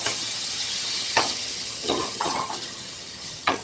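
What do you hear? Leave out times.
Hot oil sizzling in a metal kadai as a metal spatula scrapes and clinks against the pan, lifting out fried potato pieces; several clinks ring briefly.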